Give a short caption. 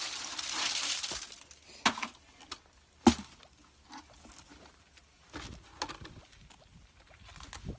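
Concrete mix being shovelled into buckets.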